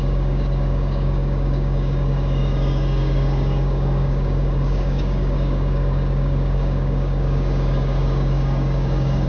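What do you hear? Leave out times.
New Holland Boomer 55 compact tractor's diesel engine running at a steady pitch, heard from inside the cab as the tractor drives in the mid range of its three-range hydrostatic transmission.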